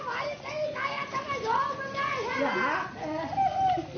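Several voices calling out and talking over one another excitedly, some calls drawn out, over a faint hiss of burning fountain fireworks and sparklers.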